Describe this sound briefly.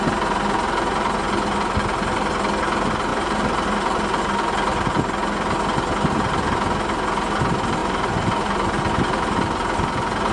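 Diesel shunting locomotive's engine running steadily under way, with irregular low knocks from the wheels on the track.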